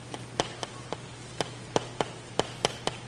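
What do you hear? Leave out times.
Chalk writing on a chalkboard.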